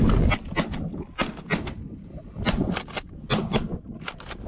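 Shotguns from several hunters firing a rapid volley of about a dozen shots at a flock of Canada geese, some shots louder and nearer, some fainter. A rushing noise fills the first half second before the first shot.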